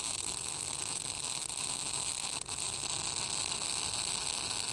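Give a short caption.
MIG welding arc from a Tenya MIG 215 welder laying a long bead on 6 mm steel plate at about 185 amps, the wire feeding steadily: a continuous even hiss with fine crackle.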